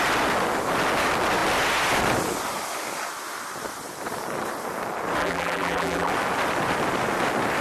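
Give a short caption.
Loud rushing wind on the microphone of a rider-mounted camera during a snowkite ride.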